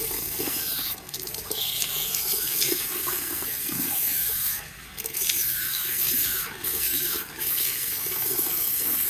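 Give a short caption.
Handheld salon shower head spraying water onto wet hair and into a shampoo basin as the hair is rinsed by hand.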